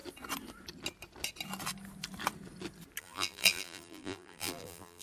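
Close-up chewing of crunchy food: an irregular run of wet crackles and clicks, the sharpest about three and a half seconds in.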